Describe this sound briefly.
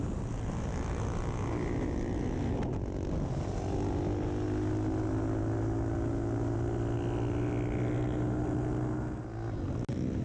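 Small single-cylinder mini bike engine under hard throttle at speed, its note climbing in long pulls and dropping back several times.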